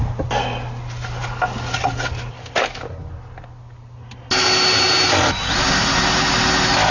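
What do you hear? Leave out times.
Clicks and knocks of tools and wood being handled.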